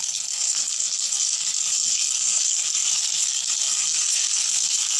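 Cabbage manchurian balls deep-frying in hot oil in a kadhai: a steady sizzling hiss with small crackles.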